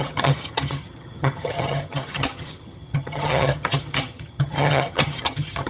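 A tape-runner adhesive dispenser laying adhesive along the edges of a card panel: a series of short whirring strokes, each starting or ending with a sharp click.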